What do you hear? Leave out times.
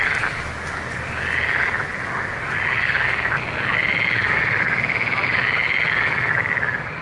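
Frogs croaking.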